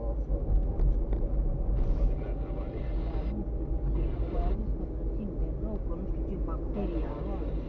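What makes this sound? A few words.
car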